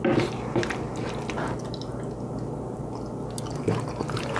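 A utensil stirring thick, creamy chicken pot pie filling in a cast iron skillet, making soft wet squishing sounds. There is a sharp knock of the utensil on the pan about a quarter second in and lighter taps near one second and near four seconds.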